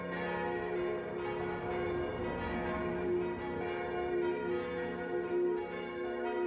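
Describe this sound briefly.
Peal of four church bells, tuned C, B-flat, A-flat and F, ringing together from the tower. The strokes fall steadily and overlap into a continuous ringing that does not let up.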